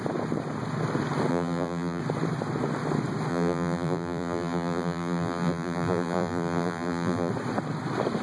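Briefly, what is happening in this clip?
Boat motor running steadily, with wind buffeting the microphone and water rushing past.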